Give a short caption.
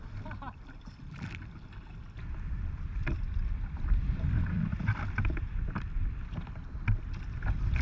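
Sea kayak moving through choppy, wind-driven waves: water rushing and splashing along the hull.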